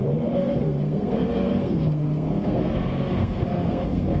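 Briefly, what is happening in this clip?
Subaru Impreza's flat-four engine heard from inside the car as it is driven hard.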